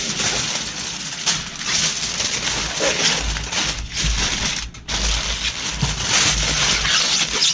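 Heavy-duty aluminium foil crinkling and rustling as it is folded and crimped tight by hand, in uneven bursts with a couple of short pauses.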